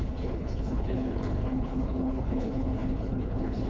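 Inside a moving city bus: a steady engine and road rumble with a pulsing hum and scattered light rattles from the cabin.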